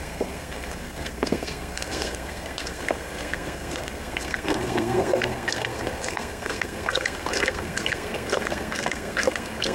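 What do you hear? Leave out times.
A Saint Bernard lapping water from a plastic kiddie pool.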